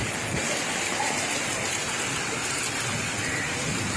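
Heavy rain falling steadily on a flooded street, a constant hiss of drops hitting standing water.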